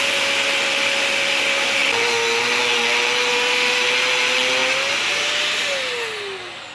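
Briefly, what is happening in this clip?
Angle grinder starting abruptly and cutting through steel bar stock with a loud, steady grinding noise.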